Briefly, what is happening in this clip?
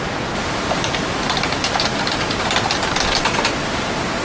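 Typing on a computer keyboard.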